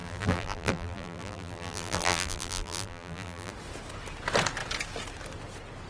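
Toyota RAV4 rear door being unlatched and opened, with a couple of sharp clicks near the start, then a large hiking backpack rustling and knocking as it is pulled out of the car.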